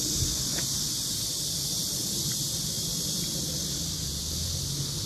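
Daytime insect chorus, most likely cicadas in the trees: a steady, high-pitched buzzing that does not let up.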